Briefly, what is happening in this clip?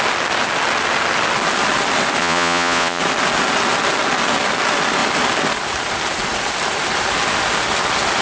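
Rain falling, a steady hiss that shifts abruptly in loudness and tone several times.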